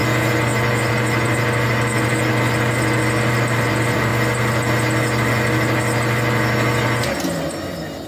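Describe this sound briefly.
Metal lathe running steadily with a motor hum, spinning a chainsaw cylinder in its chuck.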